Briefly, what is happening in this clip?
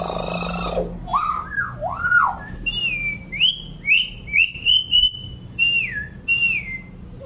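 Common hill myna calling.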